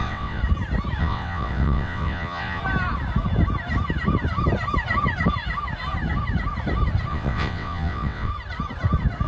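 Several emergency vehicle sirens sounding together, one a fast yelp rising and falling about three times a second with others sliding across it, over a steady low rumble.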